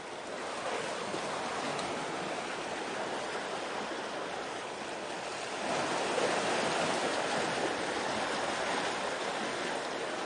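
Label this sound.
waves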